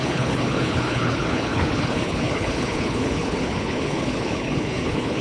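Steady street traffic noise, an even hum of vehicles, with a single small knock about one and a half seconds in.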